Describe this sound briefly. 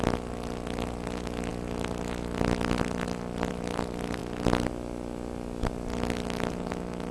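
A loud, steady buzzing hum made of many even tones.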